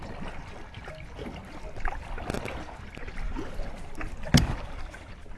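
Kayak paddle strokes in creek water, with splashing and dripping. One sharp knock about two-thirds of the way in.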